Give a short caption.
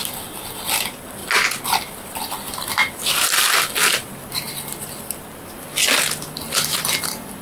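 Plain round biscuits clicking against a glass bowl and a clear plastic bag crinkling as they are put in one by one, in scattered separate clicks and rustles.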